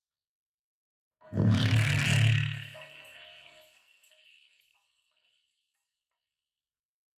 Sound effects > Other mechanisms, engines, machines
Sounds of a robotic creature. Made in Ableton using original human vocalizations. Cleaned up in Audacity afterwards.